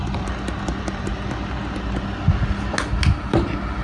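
A small electric fan running steadily, blowing across water in a plastic tub. About three seconds in, three sharp clicks come in quick succession.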